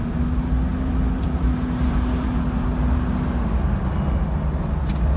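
Car driving on the road: a steady low engine and road rumble, with an engine hum that holds until about three and a half seconds in and then drops away.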